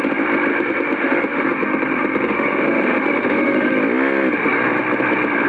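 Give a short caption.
Dirt bike engine running at trail-riding speed. Its pitch climbs and drops with the throttle a few times.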